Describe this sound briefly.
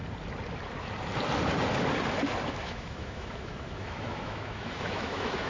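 Ocean surf.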